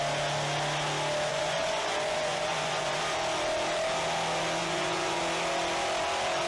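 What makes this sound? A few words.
car engine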